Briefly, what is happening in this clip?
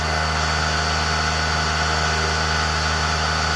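Amphibious microlight trike's pusher engine and propeller running steadily in flight.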